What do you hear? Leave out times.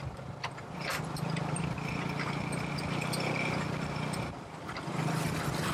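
A motor vehicle's engine running steadily, with scattered clicks and rattles.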